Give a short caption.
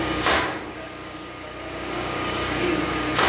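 Nail gun firing nails into overhead wood blocking between ceiling joists.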